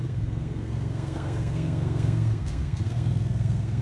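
A motor vehicle's engine running, a low rumble that grows louder over the first couple of seconds and then holds steady.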